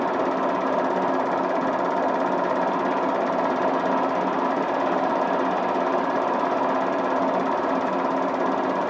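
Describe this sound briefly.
A machine running steadily with an even, fast mechanical clatter and hum.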